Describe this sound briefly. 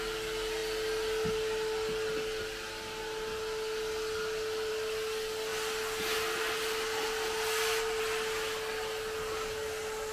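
A motor running steadily: a constant mid-pitched whine over a steady hiss, with a few brief swells of noise.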